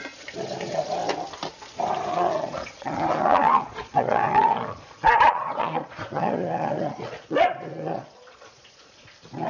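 Two dogs play-fighting, growling and barking in irregular bursts, with a quieter gap of a second or two about seven and a half seconds in.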